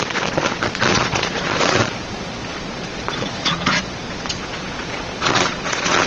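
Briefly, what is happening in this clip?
Plastic poly mailer bag crinkling in irregular bursts as it is handled and cut open with scissors, the blades snipping through the plastic.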